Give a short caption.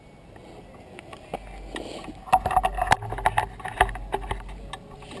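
Mountain bike and its mounted camera jostling on a rocky trail.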